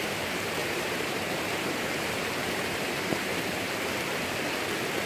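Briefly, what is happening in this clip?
Steady rain falling on garden plants: an even hiss, with a few sharper ticks now and then.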